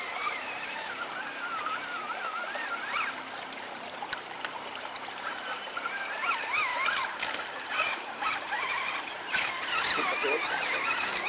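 Brushless electric motor of a Traxxas Summit RC crawler whining, its pitch wavering up and down with the throttle, over the steady rush of a shallow stream.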